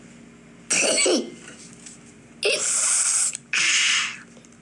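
A boy's wordless vocal noises: a short voiced sound about a second in, then two breathy, hissing bursts of about a second each, sneeze- or cough-like.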